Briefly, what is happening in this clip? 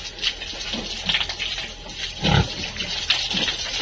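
Domestic pigs grunting repeatedly, in short separate grunts spread across the whole stretch.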